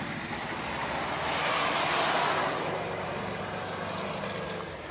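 Nissan Patrol Y61 SUV engine running under load as the vehicle drives off across grass, swelling to its loudest about two seconds in, then settling to a steadier hum.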